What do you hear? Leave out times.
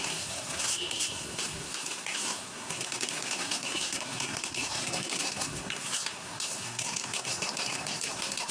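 A steel ladle scraping and clinking against a wok as shredded cabbage and vegetables sizzle and are stir-fried, with many quick clicks all through.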